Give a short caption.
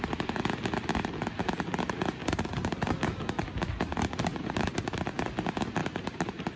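Fireworks display: a rapid, continuous barrage of aerial shell bursts, bangs and crackling, starting abruptly and loud throughout.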